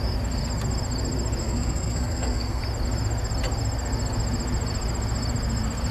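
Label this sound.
cricket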